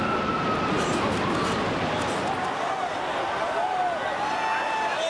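Archive recording of people crying out and wailing over a dense, steady background noise, their drawn-out cries rising and falling in pitch.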